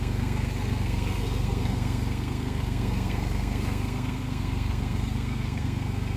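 A compact tractor's engine runs steadily under load, driving a 30-plate rotavator that is tilling soil.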